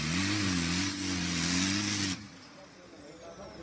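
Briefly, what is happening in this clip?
Off-road 4x4 engine revving up and down repeatedly under load as it climbs a muddy, rutted slope.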